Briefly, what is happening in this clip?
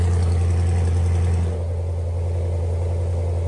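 Audi RS7's twin-turbo V8 starting up through a catless valvetronic aftermarket exhaust.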